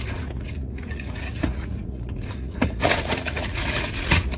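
Thin plastic snack wrapper and tray being handled, crinkling and clicking in scattered bursts, with a denser crackle a little past the middle.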